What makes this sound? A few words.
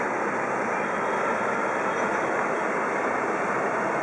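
road traffic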